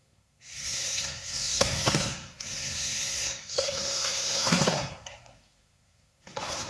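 LEGO remote-control car's electric motors and plastic gear train whirring as it drives, with its plastic wheels on a hardwood floor and a few sharp clicks and knocks. It runs for about four and a half seconds, stops, and starts again near the end.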